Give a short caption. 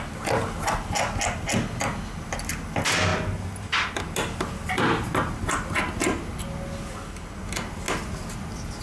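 Irregular light clicks and taps in clusters, from small hand tools and phone parts being handled during repair work, over a faint steady low hum.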